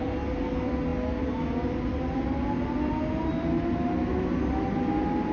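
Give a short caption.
Inside a subway car: a steady rumble and hum.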